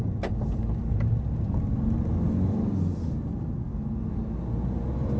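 Car driving along a country lane, heard from inside the cabin: a steady low rumble of engine and tyres. A couple of sharp clicks come about half a second and a second in.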